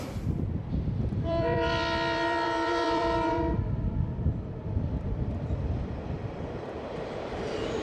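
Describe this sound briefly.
Passenger train passing close, its carriages rumbling on the rails.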